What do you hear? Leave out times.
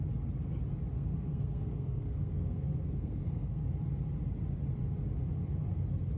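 Steady low rumble of an airliner's engines and airflow heard from inside the passenger cabin.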